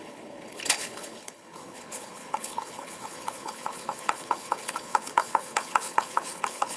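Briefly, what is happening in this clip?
Hand leatherworking on a leather tool pouch: scattered small clicks, taps and scrapes from awl and needle work.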